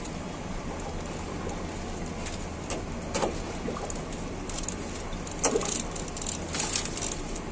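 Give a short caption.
Scattered light metallic clicks and clinks of hand tools and fittings being handled while the cooling tower's sprinkler assembly is taken apart, over a steady low hum.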